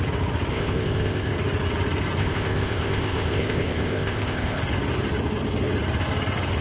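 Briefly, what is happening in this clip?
Yamaha V200 two-stroke V6 outboard running at a steady idle with its cowling off.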